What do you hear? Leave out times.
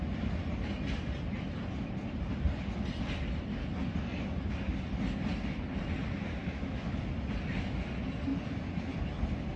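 Freight train of tank wagons rolling past, hauled by an electric locomotive, with wheels clicking over the rail joints.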